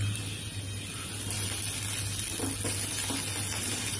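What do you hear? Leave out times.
Thin rice-and-coconut neer dosa batter sizzling on a hot tawa under an aluminium lid.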